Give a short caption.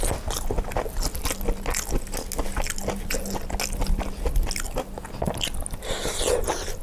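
Close-miked eating sounds: chewing, biting and many short, irregular crunches of crisp fried fish and rice eaten by hand.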